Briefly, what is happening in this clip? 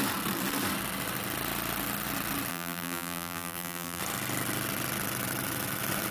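Two OS Max FS40 Surpass four-stroke glow model-aircraft engines with 10x8 props being run up on the ground: a string of short throttle blips, a held high rev that winds down, more blips.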